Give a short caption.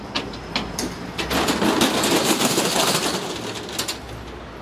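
Metal clicks of a lock being worked on a steel roll-down security shutter.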